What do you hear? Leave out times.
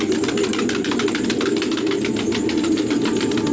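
A flock of pigeons.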